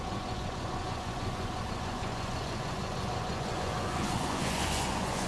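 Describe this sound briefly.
A motor vehicle's engine idling steadily with a constant hum.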